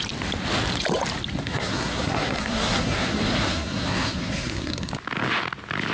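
Wind buffeting the microphone on open ice, a loud steady rumble with a few sharp clicks and knocks of handling. About four and a half seconds in it changes abruptly to a gustier noise with short gaps.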